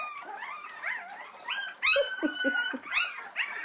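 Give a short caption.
A litter of three-week-old puppies whining and squealing, many high cries overlapping. They are fussing to nurse from their mother.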